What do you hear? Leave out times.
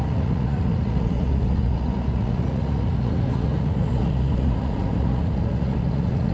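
Inside a 2014 Mercedes-Benz Citaro C2K city bus on the move.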